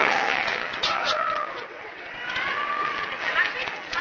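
Indistinct voices calling out over hurried footsteps on a hard floor, with a general hubbub.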